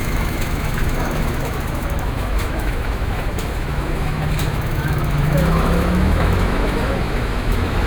Liaoning St., Taipei City - Walking in the streets
Traffic Sound, Footsteps sound, Walking in the streets, Various shops sound
Taipei City, Taiwan, 2 May